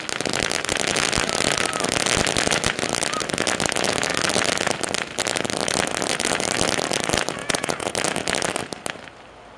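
Ground fountain firework crackling with a dense, rapid stream of sharp pops as it sprays sparks. It burns out near the end, and the crackle stops suddenly.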